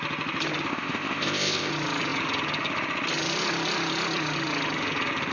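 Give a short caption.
Honda GX200 single-cylinder four-stroke engine running through a looped header and a Supertrapp-style disc muffler with resonator.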